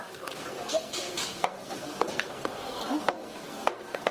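Teppanyaki chef's metal spatula and fork clinking and clacking against each other and the steel griddle in a tool-twirling routine, with about a dozen sharp, irregular strikes, some ringing briefly. Bean sprouts sizzle steadily on the hot griddle underneath.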